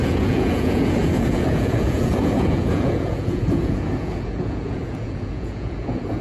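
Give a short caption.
Tokyo Metro 7000 series train pulling out of the station.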